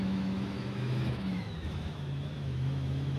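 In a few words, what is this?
bus engine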